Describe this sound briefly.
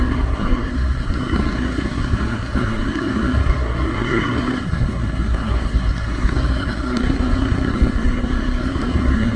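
Four-stroke single-cylinder dirt bike engine running on a trail, its pitch rising and falling as the throttle is opened and closed.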